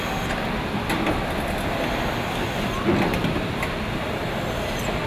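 Steady machinery din of a car assembly line, with scattered clicks and knocks of parts being handled and one louder knock about three seconds in.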